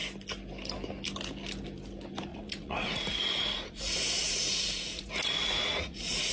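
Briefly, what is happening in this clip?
Cooked goat head being torn apart by hand, with wet, sticky crackles and clicks of meat and cartilage pulling away.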